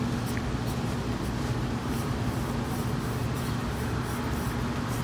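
Pencil sketching on drawing paper: faint, irregular scratching strokes over a steady low hum.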